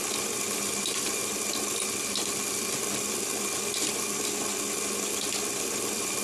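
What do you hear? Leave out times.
LEGO Great Ball Contraption module running: a steady whir of its motor and plastic gears, with sharp plastic clicks of balls and parts moving through the mechanism.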